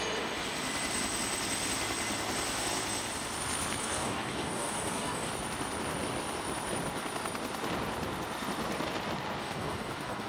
Sound effects > Vehicles
1. I merged many helicopter sounds in a stereo soundfile. 2. I cloned the soundfile 2 times creating a left channel only and a right channel only channel. 3. I mixed the 3 soundfiles but I sliced them in different points and shuffled them. 4. I boosted a small high frequency range and an even smaller bass 55 Hz close by range. 5. I used a brickwall limiter.